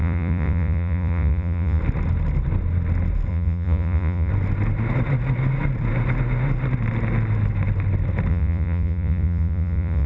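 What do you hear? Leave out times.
Off-road racing engine heard close up from the machine itself.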